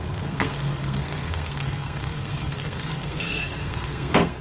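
Fried rice sizzling in a hot pan while being stirred and scraped with a spatula, over a steady low hum. A sharp knock of the spatula on the pan comes near the end.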